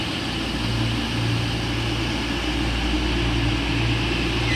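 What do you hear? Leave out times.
Diesel engines of an Avanti West Coast multiple-unit train running with a steady low hum as the train moves slowly past.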